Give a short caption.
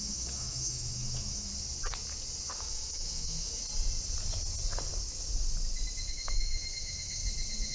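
A steady, high-pitched chorus of insects shrilling, over low rumble and scattered ticks from a handheld camera on the move.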